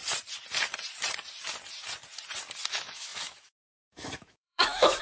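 Paper banknotes rustling and crackling as a wad of notes is handled and flicked, a rapid, irregular crinkle. Near the end a louder sound with a wavering pitch starts.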